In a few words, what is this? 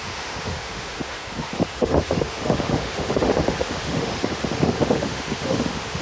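wind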